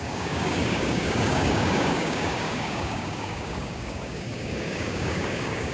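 Small sea waves breaking and washing up a sandy shore, swelling about half a second in, easing off midway and building again near the end.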